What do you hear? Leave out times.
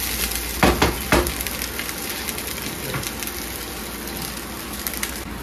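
Stir fry sizzling in a hot pan.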